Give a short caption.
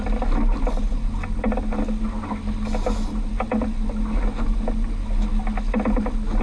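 Outboard motor running steadily at low speed, a constant low hum, with irregular splashes and slaps of water against the boat's hull.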